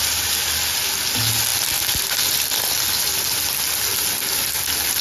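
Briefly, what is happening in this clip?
Lengthwise-cut potato sticks frying in hot oil in a kadai with mustard seeds, urad dal and cumin: a steady sizzle with fine crackling.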